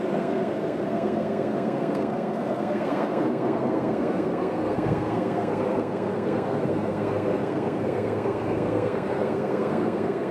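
Steady drone of engine and airflow heard inside an airplane's cockpit as it lands on the runway, with a low rumble underneath.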